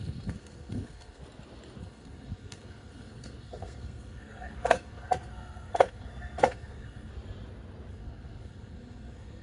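Four sharp bangs about half a second apart a little past the middle, each with a short ring: nails being driven into the wooden deck frame.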